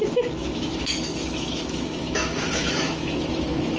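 Hot oil sizzling in a frying pan once the fried fish has been lifted out, with two quick metal clinks of tongs against the pan near the start. The sizzle flares up briefly a little after halfway through.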